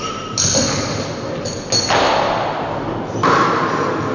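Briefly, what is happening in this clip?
Loaders changing the plates on a weightlifting barbell: several sudden metallic clanks as plates and collars knock against the steel bar sleeves, each leaving a short ringing ping, in a reverberant hall.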